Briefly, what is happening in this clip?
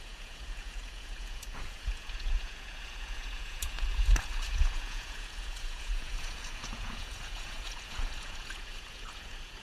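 Shallow creek trickling steadily over gravel and stones.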